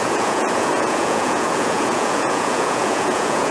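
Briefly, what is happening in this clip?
Small waterfall cascading over stepped rock ledges into a shallow creek: a steady, even rushing of water.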